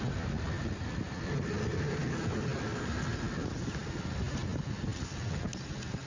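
A car moving slowly on asphalt: a steady low rumble of engine and tyre noise, with two faint clicks near the end.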